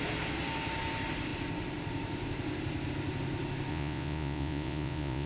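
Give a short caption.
Diesel railcar running along the line, heard from inside: a steady low engine drone under rail and running noise, with air rushing in through an open window.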